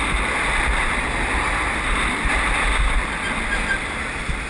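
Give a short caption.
Wind buffeting the microphone of a camera riding along on a bicycle, a gusty low rumble over a steady hiss of city traffic and tyres on the road.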